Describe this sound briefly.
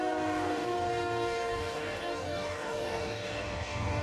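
Union Pacific freight train passing: a Nathan K3HA three-chime locomotive horn sounds a series of long blasts over the locomotives' low rumble.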